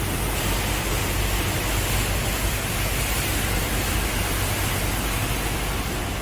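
Steady rushing hiss of heavy rain and floodwater.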